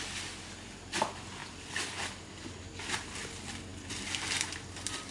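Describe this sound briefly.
Insects chirring steadily at a high pitch, the chorus shifting abruptly several times.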